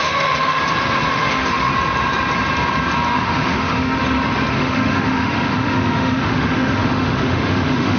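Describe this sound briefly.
BNSF double-stack container train.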